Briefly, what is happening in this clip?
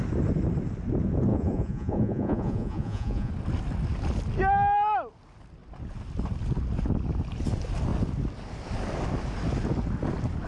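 Wind buffeting the action-camera microphone over shallow surf washing along the beach.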